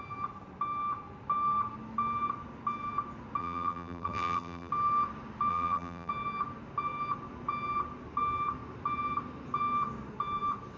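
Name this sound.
back-up alarm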